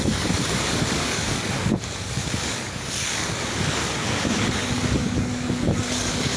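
Wind buffeting the microphone over choppy lake water, heard from a boat. A brief knock comes about two seconds in, and a steady low hum joins about five seconds in.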